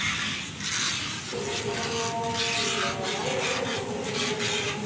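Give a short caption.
A spatula scraping and rubbing round the bottom of a heavy pan in repeated strokes, stirring thin wheat-milk halwa batter as it starts to thicken and keeping it from sticking.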